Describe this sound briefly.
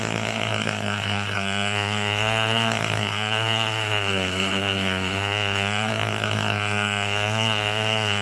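A 105cc two-stroke chainsaw with a rip chain runs at steady high revs, governed to about 8,500 rpm, while ripping a walnut log in a chainsaw mill. Its pitch wavers a little as the chain bites into the wood.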